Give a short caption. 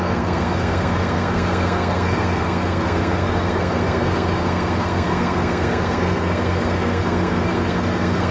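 MARC MP36PH-3C diesel locomotive standing with its engine running at a steady, unchanging drone.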